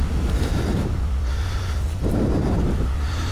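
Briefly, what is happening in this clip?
Wind rumbling and buffeting on the pilot's microphone during an unpowered paramotor glide after an engine out; no engine is running.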